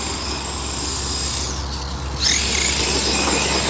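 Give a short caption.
Traxxas electric RC truck's brushless motor and drivetrain whining, the pitch rising and falling again and again with the throttle, over the hiss of tyres on grass. A couple of sharp knocks come from the truck landing or bouncing.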